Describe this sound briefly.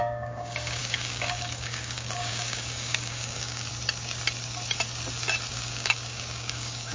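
Sliced onions going into hot oil in a stainless steel frying pan.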